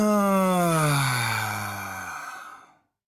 Sound effects > Human sounds and actions
Man- Sigh, weary exhalation 1
A man's weary sigh
human, voice, vocal, tired, sigh, male, exhalation